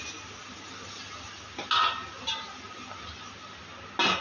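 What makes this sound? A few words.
spoon and pot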